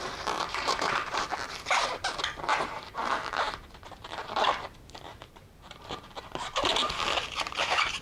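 Half-inflated latex 260 twisting balloons rubbing and squeezing in the hands, a run of rubbery scrapes with a quieter spell about halfway through.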